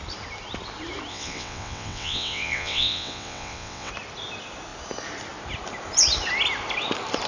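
Songbirds chirping in the surrounding trees: short sweeping calls, a few together about two and a half seconds in and again near the end, over a faint low rumble.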